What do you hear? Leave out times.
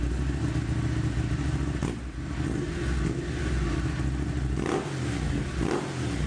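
Ducati Hypermotard 821's 821 cc L-twin engine running through a Termignoni titanium silencer.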